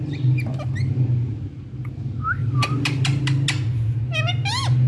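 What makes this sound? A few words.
parakeet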